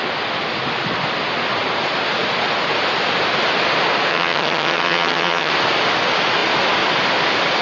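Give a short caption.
Fast mountain stream rushing, loud and steady.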